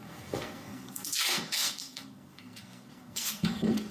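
Short bursts of rustling and crinkling from masking tape being handled on a puppy's ears, a pair about a second in and another group near the end.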